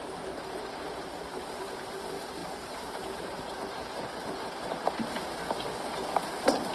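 Steady low-level background noise from a film soundtrack played through a speaker, with a few light knocks in the last three seconds.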